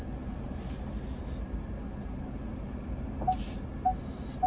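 Car cabin noise: a steady low rumble from the engine and tyres while driving. About three and a half seconds in, the turn-signal indicator starts ticking, a little under two ticks a second, as the car sets up to turn around.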